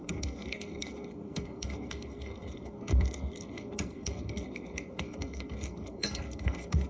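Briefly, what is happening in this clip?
Wire whisk beating mashed banana with egg and oil in a glass bowl: a quick, irregular run of clicks and taps as the whisk strikes the bowl.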